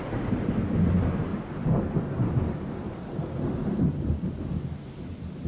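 Rolling thunder over rain: a deep rumble that starts at its loudest, swells again several times, and slowly eases off.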